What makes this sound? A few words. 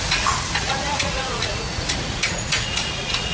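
spatula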